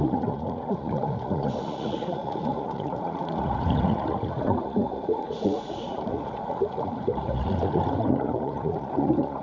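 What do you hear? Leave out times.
Scuba diver breathing through a regulator underwater.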